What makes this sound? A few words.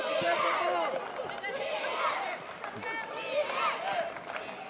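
voice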